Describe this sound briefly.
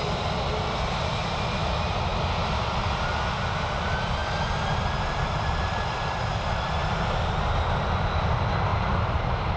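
Boeing 767-200ER's General Electric CF6 turbofan engines running at high power as the jet moves down the runway for takeoff. The steady noise carries several whining tones that slowly rise in pitch as the engines spool up.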